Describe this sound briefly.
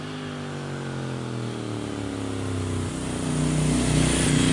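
Moto Guzzi V7 Racer's air-cooled V-twin, its dB killer fitted in the exhaust, riding the bends with its engine pitch sweeping up and down.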